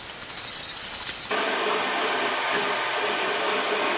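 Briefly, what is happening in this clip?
Creality Ender 3 3D printer running a print.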